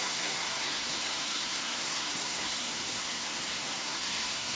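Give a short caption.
Wilmop 50 compact floor scrubber-dryer running steadily as it is pushed across the floor: a constant motor and suction hiss with a low hum.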